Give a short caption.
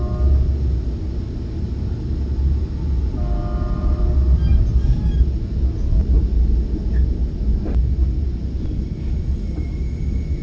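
Commuter train running, a steady low rumble heard from inside a passenger car.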